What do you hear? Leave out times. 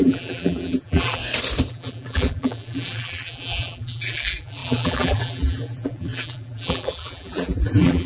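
A cardboard box being opened and unpacked by hand: irregular tearing, scraping and crinkling of cardboard flaps and plastic wrapping, with scattered knocks.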